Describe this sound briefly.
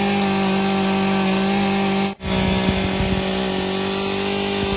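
Poulan gas chainsaw running at a steady pitch while its bar tip scrapes out the hollow of a wooden birdhouse.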